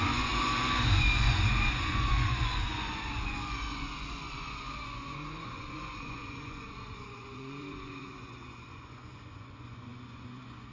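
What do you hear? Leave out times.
Snowmobile engine slowing from speed.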